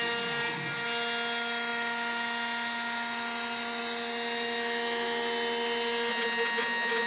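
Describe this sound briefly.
A CNC router's spindle runs steadily as the cutter mills decorative grooves into furniture door panels, a whine of several steady tones over a hiss.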